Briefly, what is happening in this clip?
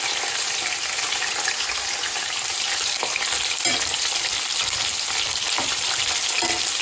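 Cornflake-coated chicken breast strips deep-frying in hot oil in a stainless steel pot: a steady sizzle. A slotted metal spoon stirs and turns them, with a few sharp clicks.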